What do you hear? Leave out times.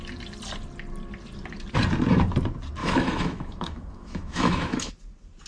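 Old diesel fuel poured and sloshed over a wire-mesh filter element in a plastic basin as it is washed, in several loud surges of splashing and dripping.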